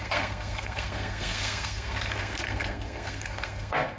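A cat chewing crunchy Dreamies treats, with scattered small crunches over a low steady hum. One sharp knock comes near the end.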